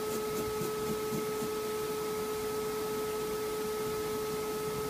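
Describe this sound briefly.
A steady electrical hum with a few higher overtones throughout.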